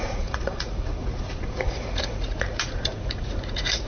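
A few sharp light clicks and handling noise as the DJI X5 Osmo adapter is clipped onto the Osmo handle and its restraining bar is fitted.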